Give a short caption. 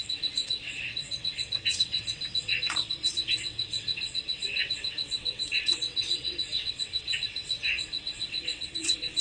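Night insects keep up a steady, rapid, high-pitched trill that breaks off briefly a few times. Scattered sharp taps come from a curved knife slicing green chillies against a wooden log.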